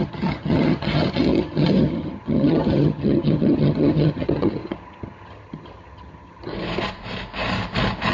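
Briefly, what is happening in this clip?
A long knife sawing back and forth through the crust of a homemade yeast loaf on a wooden cutting board.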